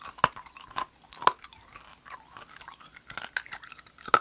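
Close-miked chewing and crunching of a hard candy, with sharp crunches at about half a second, one second and one and a half seconds in, and two more near the end.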